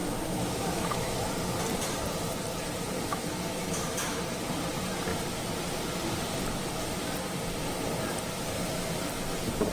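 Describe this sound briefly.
Beef brisket and udon noodles sizzling as they are stir-fried on a hot griddle, a steady frying hiss throughout.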